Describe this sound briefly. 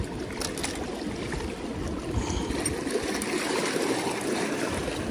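River water washing and trickling over shoreline rocks in a steady wash.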